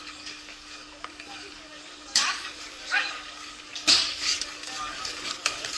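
Two sharp slapping impacts about two seconds apart, the second the louder, over faint voices and a steady hum.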